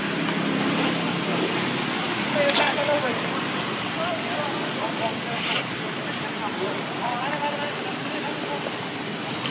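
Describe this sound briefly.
Steady outdoor background noise with faint, distant voices of people talking and the hum of far-off traffic, plus a few light clicks later on.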